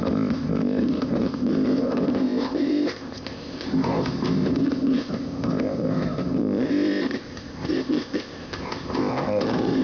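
Two-stroke dirt bike engine revving up and falling back over and over, with three quick throttle blips a little past halfway. Scattered knocks and rattles come from the bike over rough ground.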